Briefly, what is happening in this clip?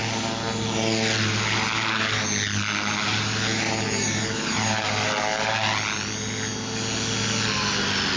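Align T-Rex 450 Pro electric RC helicopter in flight, its Mavrikk rotor blades whooshing with a pitch that swoops up and down over a steady motor whine. After it sets down, the whine slides down in pitch and fades as the rotor spools down.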